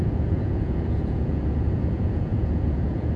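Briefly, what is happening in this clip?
Steady, deep, even rumble of jet engines and rushing air heard from inside the cabin of an Airbus A319 in flight after takeoff.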